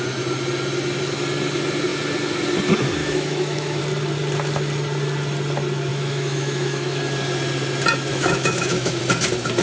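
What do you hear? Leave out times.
Breville centrifugal juicer's motor running steadily at a low speed setting as carrots are shredded.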